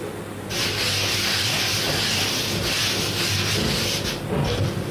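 A hand rubbing dusted flour across a thin rolled sheet of pasta dough on a wooden board: a dry swishing in strokes lasting about three and a half seconds, then one shorter stroke and a single knock at the end.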